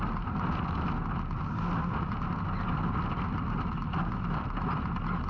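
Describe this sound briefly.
Can-Am Maverick X3 side-by-side's turbocharged three-cylinder engine running hard at race pace, a loud, steady mix of engine and driving noise that never lets up.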